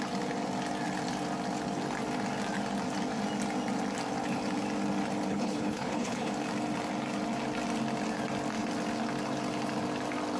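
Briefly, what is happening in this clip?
Two electric water-gallon pumps running together, their small motors humming steadily while water streams from their spouts into plastic bottles.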